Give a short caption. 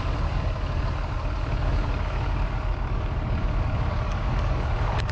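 De-icing truck's engine running steadily with a loud low rumble, with a few knocks and clicks as someone climbs into its bucket and handles the boom controls.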